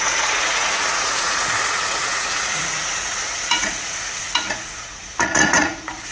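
Boiled mung beans poured into a pan of hot oil with sautéed garlic, onion and ginger, setting off a loud sizzle that slowly dies away over a few seconds. Then a wooden spatula stirring in the metal pan, with a few sharp knocks and clacks.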